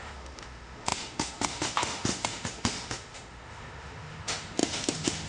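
Paintball markers firing in two rapid bursts of sharp pops, about five shots a second, the first starting about half a second in and the second near the end.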